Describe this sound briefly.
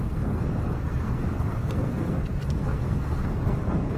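SsangYong Rexton SUV driving slowly on a gravel forest track, heard from a camera mounted outside the vehicle. A steady low rumble of wind buffeting the microphone lies over the tyres on gravel, with a few small ticks of stones.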